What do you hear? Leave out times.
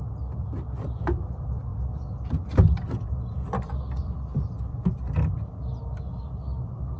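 Hands fitting an Intec carbon-fibre tail-light housing into a Subaru BRZ's rear body and fastening it from inside the trunk: scattered clicks and scrapes over a steady low rumble.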